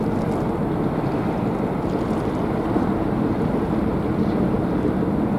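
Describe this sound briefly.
Steady low rumble of vessels under way on the water, mixed with wind buffeting the microphone.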